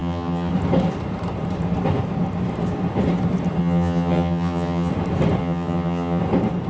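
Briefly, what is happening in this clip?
Izukyu Resort 21 electric train running at speed, heard from the front of the train: a steady running hum with the clickety-clack of the wheels over rail joints.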